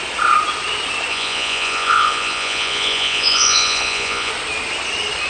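Rainforest ambience: a steady rushing hiss with a thin insect buzz, and a short bird call repeated every couple of seconds.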